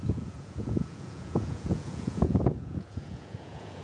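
Wind buffeting a handheld phone's microphone in irregular low gusts and bumps.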